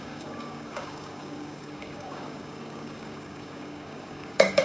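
Wooden spoon stirring macaroni in a stainless steel pot, faint scraping over a steady low hum, then near the end a quick run of sharp, ringing clanks against the metal pot.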